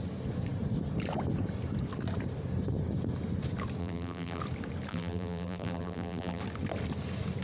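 Hands crumbling and swishing a wet sand-cement lump in a plastic tub of water: steady water sloshing with scattered sharp crackles as the chunk breaks apart.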